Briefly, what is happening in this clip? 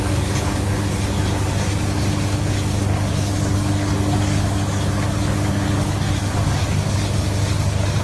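Engine of a self-propelled brick-making machine running steadily with a low, even hum while it drives along laying bricks.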